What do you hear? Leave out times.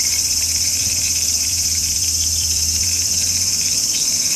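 Insect chorus, a steady high-pitched drone.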